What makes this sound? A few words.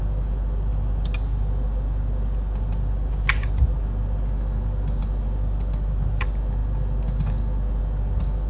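computer mouse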